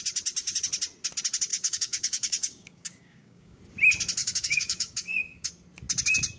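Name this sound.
sparrow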